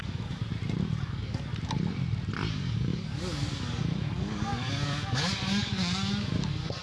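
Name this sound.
dirt bike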